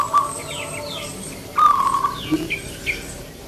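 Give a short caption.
Caged zebra doves (perkutut) cooing.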